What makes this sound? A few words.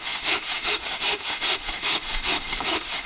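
hand saw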